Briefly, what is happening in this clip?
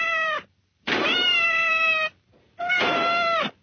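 A cat meowing over and over, about a dozen separate cries. The first several are long and clearly pitched; the later ones are shorter and raspier.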